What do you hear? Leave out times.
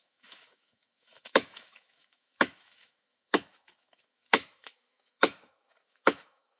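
Machete chopping into a fallen log.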